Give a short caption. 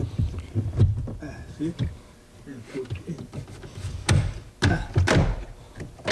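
Plastic B-pillar trim cover being pushed and knocked onto its clips by hand: handling rubs.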